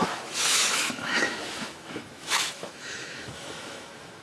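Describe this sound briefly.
Spin-on oil filter being handled and screwed onto the engine by hand: irregular bursts of rubbing and scraping.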